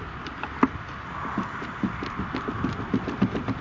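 Handling noise as the detachable wing panel of a large-scale model aircraft is pushed onto its wing joiner and seated against the fuselage: irregular light clicks and knocks, one sharper knock about a second in, and quicker clicking in the second half.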